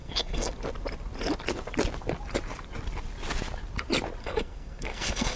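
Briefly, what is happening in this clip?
Close-miked eating: a person biting and chewing food, with many irregular sharp crunches and clicks.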